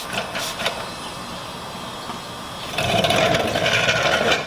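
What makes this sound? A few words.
spray bottle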